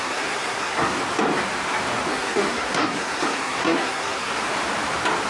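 Goats moving in slatted wooden pens, with about seven irregular sharp knocks on wood over a steady hiss.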